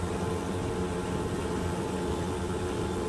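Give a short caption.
A workshop machine running steadily.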